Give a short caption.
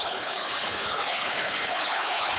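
Basketball game sound in an arena: a steady crowd din with a basketball being dribbled on the hardwood court.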